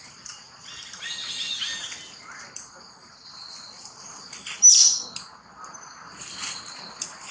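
Forest ambience: a steady high insect drone with scattered short, high chirps and calls over it. The loudest is one sharp chirp about four and a half seconds in.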